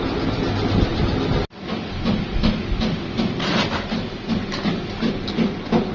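A steady machine hum, which cuts off abruptly about one and a half seconds in. Then comes rustling and light irregular clattering of moulded PVC tap parts being handled in a woven plastic sack, over a lower steady background hum.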